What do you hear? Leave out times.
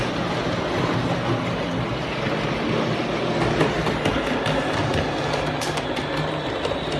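Model train running on the layout's track: a steady whirring with faint clicks of the wheels over the rail joints.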